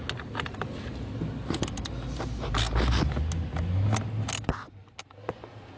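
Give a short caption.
Ratchet and socket clicking in quick runs with metallic tool rattle as the bolts holding a Honda Fit's blower motor are undone, over a low rumble.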